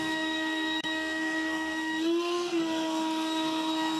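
Vacuum cleaner running with a steady whine, its pitch rising slightly for about half a second a little past the middle before settling back.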